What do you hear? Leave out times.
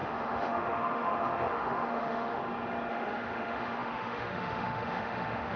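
Tractor engine running steadily, heard from inside the cab: a constant drone with several steady tones.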